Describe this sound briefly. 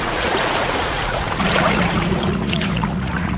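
Water rushing and splashing along the hull of a small sailing dinghy under way, with wind buffeting the microphone.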